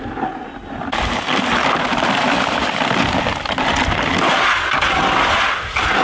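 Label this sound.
chainsaw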